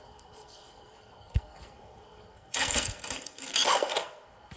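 Metal head gasket slid down over the head studs and set onto the engine block deck: a short knock, then about a second and a half of metallic clattering and scraping.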